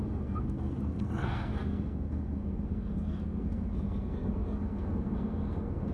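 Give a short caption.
A 1000 cc V-twin ATV engine running steadily at low revs while the quad creeps along.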